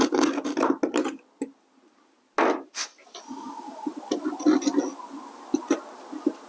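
Hand tool scraping the edge of a cut-out in 1/8-inch masonite hardboard in a quick run of short strokes, enlarging the hole. Later come a few soft knocks and rubs as a small control panel is pushed into the opening, with a sharp click near the end.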